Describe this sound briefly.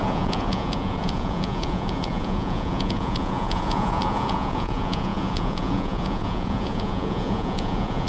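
Car's cabin road noise from a moving car.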